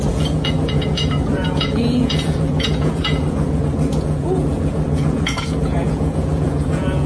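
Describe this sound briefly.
A steady low hum throughout, with soft handling noises and a few light clicks and knocks of a plastic container as crumbled ground beef is scooped by hand and pushed into bell peppers.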